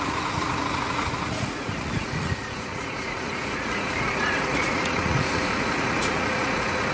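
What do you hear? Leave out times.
Scania coach diesel engine idling steadily with a high whine.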